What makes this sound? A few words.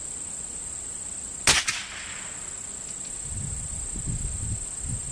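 rifle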